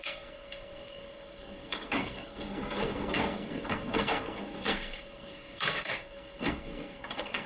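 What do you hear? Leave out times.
Light clicks, taps and rustling as a 3D-printed plastic filter grill is handled and pressed into place against a 3D printer's enclosure panel.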